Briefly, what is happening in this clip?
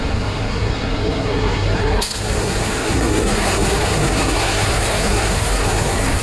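Steady running noise of a train hauled by a MÁV V63 electric locomotive, with a low steady hum.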